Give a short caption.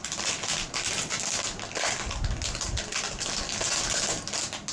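Light, irregular clicking and rattling of a beaded necklace's gold-plated beads and metal fittings as it is handled and its strands are straightened, with some soft plastic rustling.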